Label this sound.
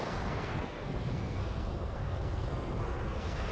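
surf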